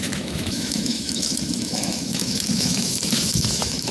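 Fire burning in a mangal under a cast-iron kazan, with steady hissing and frequent small crackles.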